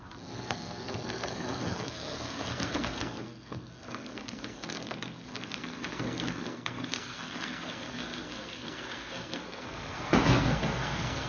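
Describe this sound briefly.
Model trains running on a layout.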